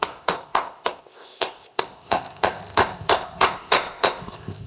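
Hammer driving nails into sheet-metal flashing with a quick, even run of sharp blows, about three a second. The blows stop about four seconds in.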